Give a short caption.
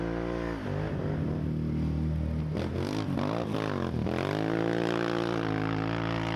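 The Rotax V-twin of a 2015 Can-Am Renegade 1000 ATV with dual HMF slip-on exhausts, held at high revs for long stretches while the tires spin through deep snow.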